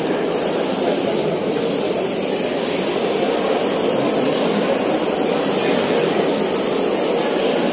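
Steady, indistinct murmur of an audience chatting in a large hall, many voices blended into a hum with no clear words.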